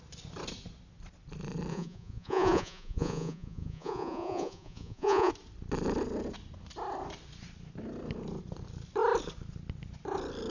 Sound effects > Animals
Cat purring and walking on parquet flooring. Gata ronroneando y caminado por encima de parquet.
purr, pet